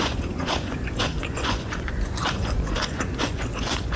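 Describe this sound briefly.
Close-miked chewing and biting of fresh Vietnamese spring rolls, rice paper wrapped around crisp lettuce and fillings, with many sharp, irregular crunches.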